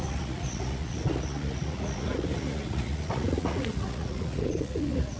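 Doves cooing, a few low wavering coos in the second half. A faint high chirp repeats about twice a second over a low background rumble.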